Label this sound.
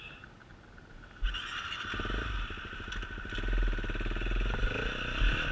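dirt bike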